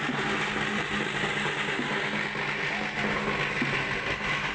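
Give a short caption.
Steady drone of vehicle engines in city traffic, a constant low hum that holds through the whole stretch.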